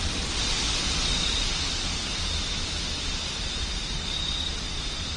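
Wind blowing steadily, with a low rumble and a faint, unbroken high-pitched tone running under it.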